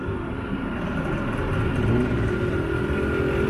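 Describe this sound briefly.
Street traffic.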